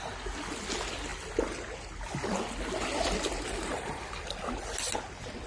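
Seawater washing and lapping over the rocks of the shoreline, a soft steady wash, with two sharp clicks in quick succession about five seconds in.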